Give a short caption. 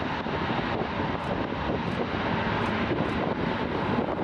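Boeing 747-400's four GE CF6-80C2 turbofan engines spooling up to takeoff thrust during the takeoff roll on a wet runway.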